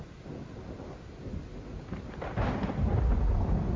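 Thunderstorm: low rolling thunder over rain, with a sharper thunderclap about two and a half seconds in, after which the rumble is louder.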